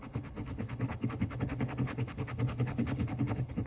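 A coin scratching the silver coating off a circle on a paper scratch-off card in quick, even back-and-forth strokes, many a second.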